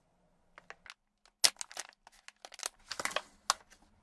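Metallised foil pouch crinkling and crackling in the hand as it is opened and coiled leather shoelaces are pulled out of it. The sound comes as an irregular run of sharp crackles, loudest and densest in the second half.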